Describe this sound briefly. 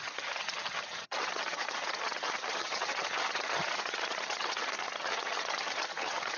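Steady heavy rain, a dense patter of drops, with no aircraft engine yet audible above it.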